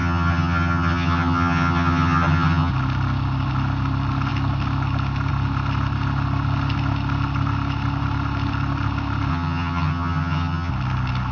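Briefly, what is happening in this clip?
Honda Transalp motorcycle engine running steadily at cruising speed, with wind and road noise.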